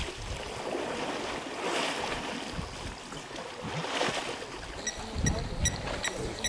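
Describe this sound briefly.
Water splashing and sloshing in surges as a herd of African elephants wallow and tussle in a river pool.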